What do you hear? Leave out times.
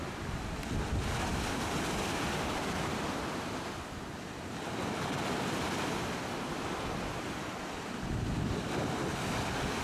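Wind buffeting the microphone over the rush of river water, rising and falling in swells with no clear engine note.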